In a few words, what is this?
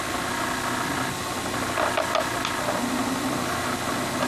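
clicks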